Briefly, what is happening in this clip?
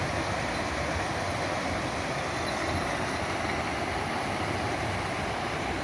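Mountain stream rushing over rocks and small falls, a steady, even rush of water with no breaks.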